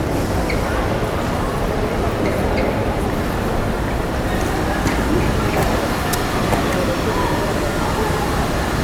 basel SBB station
recorded june 8, 2008. - project: "hasenbrot - a private sound diary"